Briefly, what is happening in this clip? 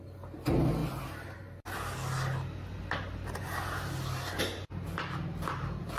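Kitchen knife cutting snake gourd on a wooden chopping board.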